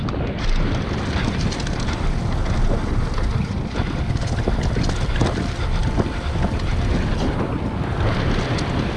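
Wind buffeting the microphone and tyres rolling over a dirt trail on a fast mountain-bike descent, with steady small clicks and rattles from the bike as it runs over bumps.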